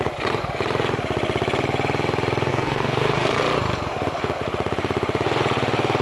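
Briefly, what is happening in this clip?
Suzuki Raider 150 carburetted motorcycle's single-cylinder engine idling steadily.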